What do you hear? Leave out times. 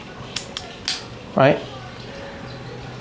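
A sharp click as the action camera's cage snaps onto a magnetic quick-release mount.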